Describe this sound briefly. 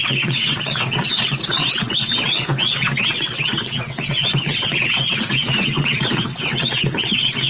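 A crowd of Khaki Campbell ducklings peeping: many short, high calls overlapping in a continuous chorus.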